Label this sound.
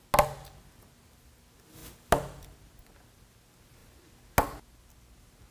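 snap fastener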